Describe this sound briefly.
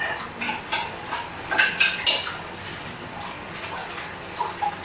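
Dishes and cutlery clinking and knocking together as they are washed by hand in a kitchen sink.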